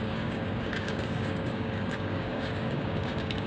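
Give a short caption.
A sheet of paper being folded and creased by hand on a tabletop: soft rustling with scattered crinkles.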